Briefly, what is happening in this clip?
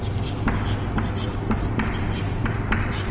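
Chalk on a chalkboard as a word is handwritten: a string of short, irregular taps and scratches as each letter is formed.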